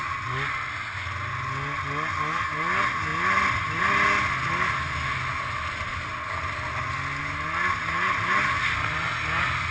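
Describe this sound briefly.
Polaris Indy 500 snowmobile's two-stroke engine heard from on board, revving up and down repeatedly as the sled accelerates and slows.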